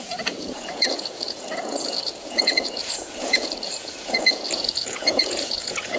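Hand-turned stone grinders (rotary querns) grinding finger millet into flour: the upper stone grates round on the lower one in a rhythmic swell about once a second, with sharp little ticks and clicks on top.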